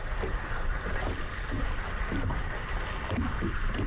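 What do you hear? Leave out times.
Small waves slapping against the hull of a drifting boat, with wind on the microphone and a few sharp knocks.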